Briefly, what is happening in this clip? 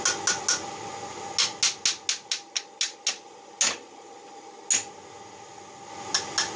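Small hammer striking a John Deere B connecting rod held in a steel vise, knocking out the old babbitt bearing metal.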